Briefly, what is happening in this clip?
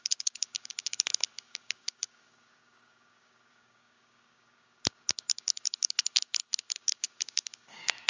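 Rapid tapping on a phone, close to the microphone.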